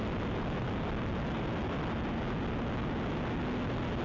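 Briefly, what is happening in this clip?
An RC model plane's motor and propeller heard through its onboard camera's microphone in flight: a loud, clipped, steady rush of propeller and wind noise with a faint hum that wavers in pitch as the throttle changes.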